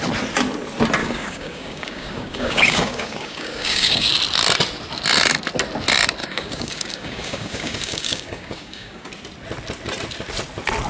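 Scraping and rustling handling noise close to the microphone, with three louder, sharp scrapes about halfway through.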